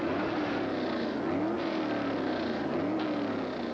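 Race car engines with a note that rises and falls several times over a steady rush of noise.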